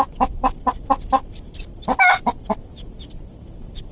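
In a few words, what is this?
chicken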